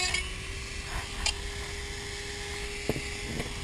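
A handheld rotary tool runs with a steady tone. Its bit grinding against the inside of a helmet shell stops about half a second in, and the tool then spins free, with a few light clicks and taps.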